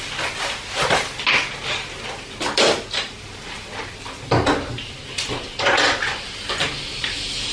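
Several sharp knocks and clicks in a small entryway as shoes are pulled on and the front door's latch is worked and the door opened; the loudest knock comes about a third of the way in. Near the end a steady outside hiss comes in through the opening door.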